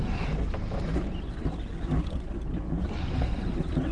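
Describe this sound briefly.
Open-air noise on a small fishing boat at sea: a steady low rumble of wind and water.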